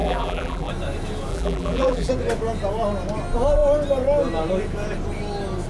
Santa Cruz de Tenerife, Anaga mountains - bus into Anaga Mountains
on a bus traveling into the Anaga Mountains. The passengers and the driver got into a very intense conversation, as every day I assume. (sony d50)